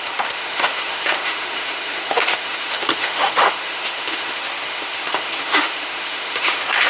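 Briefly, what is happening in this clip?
Box cutter blade slitting packing tape on a cardboard shipping box and the cardboard being handled: a run of irregular short scratches and clicks.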